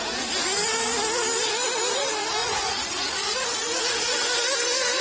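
Small nitro engines of 1/8-scale off-road RC buggies racing, their high-pitched whine wavering up and down as the cars accelerate and lift off around the track.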